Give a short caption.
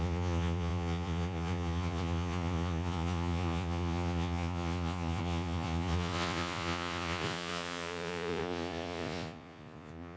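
Top Sportsman Pontiac drag car's engine idling with a rough, uneven beat on the starting line.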